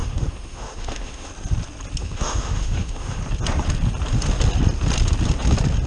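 Mountain bike ridden fast downhill on a dirt forest trail: tyres rumbling over the ground, with many quick rattles and knocks from the bike as it hits bumps and roots.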